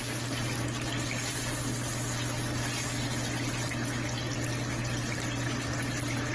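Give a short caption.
Thick chicken gravy bubbling in a pan as it is stirred with a wooden spatula, over a steady low hum.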